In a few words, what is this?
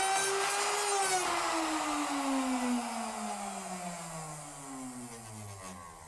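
power tool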